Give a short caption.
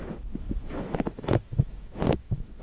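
Makeup sponge patted and pressed against the silicone ear of a binaural microphone, heard right at the ear.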